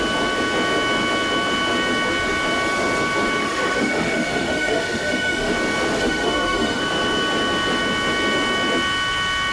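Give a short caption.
Logo soundtrack run through the stacked pitch-shift "G Major" effect: a steady chord of several held high tones over a dense, harsh noisy wash.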